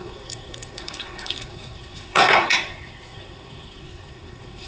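Fried spices and dried chillies tipped from a small steel tempering pan into a steel mixer jar: a few faint ticks, then one sharp metallic clink about two and a half seconds in.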